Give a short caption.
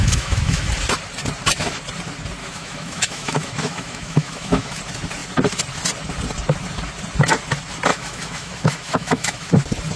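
Hand shovel working a sand-and-cement mix: irregular sharp knocks and scrapes of the blade against the mix and the wooden box, over an intermittent low rumble.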